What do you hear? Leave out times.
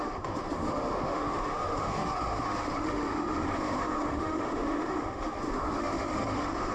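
Dirt bike engine running under load, its pitch rising and falling with the throttle.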